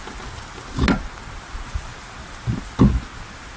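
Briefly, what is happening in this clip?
Several scattered knocks and clunks of objects being handled and moved around in the back of a minivan while rummaging.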